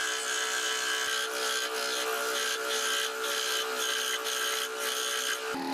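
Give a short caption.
Workshop power tools running one after another.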